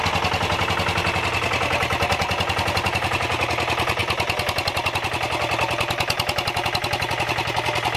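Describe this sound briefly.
Lombardini LDA 820 single-cylinder diesel engine of a Goldoni tractor running steadily, its firing strokes coming as a rapid, even knocking pulse.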